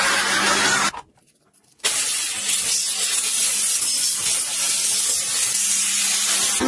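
Handheld steam cleaner jetting steam onto a gas hob burner: a steady loud hiss with a faint low hum, cutting out for about a second near one and a half seconds in and then resuming. Near the end a different small motor with a steady whine takes over.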